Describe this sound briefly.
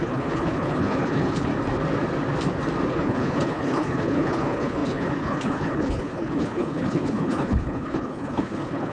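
Hershey Electric Railway interurban train running along jointed track, with a steady rolling rumble and irregular clicks and knocks as the wheels cross rail joints.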